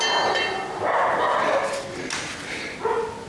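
A dog barking several times, short barks a second or so apart.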